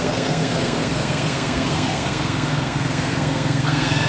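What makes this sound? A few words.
engine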